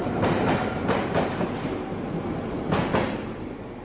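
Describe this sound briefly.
NS VIRM double-deck electric multiple unit pulling away past the platform, its traction motors whining and rising steadily in pitch as it picks up speed.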